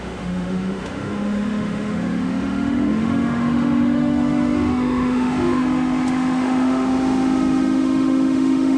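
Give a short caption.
Boat outboard engine throttling up.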